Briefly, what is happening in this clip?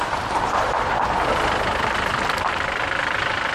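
Road vehicles: a minibus's engine running while a van passes.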